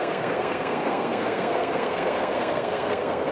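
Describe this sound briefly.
Gauge 1 model train running past on the track, its wheels clicking over the rail joints.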